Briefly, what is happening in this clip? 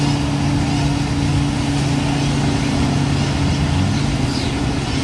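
An engine drones at a steady, unchanging pitch.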